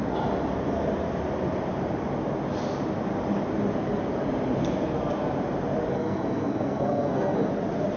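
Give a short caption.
Steady low room rumble in a lecture room, with a few faint clicks now and then.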